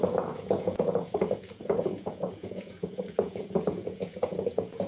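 Wooden pestle mashing a thick tomato chutney in a bowl, working in freshly added garlic: repeated wet, squishing strokes about three a second.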